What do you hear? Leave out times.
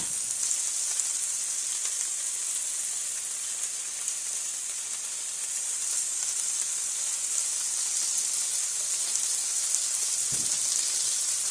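Strips of carrot, onion and green pepper sizzling as they stir-fry in a nonstick skillet for japchae.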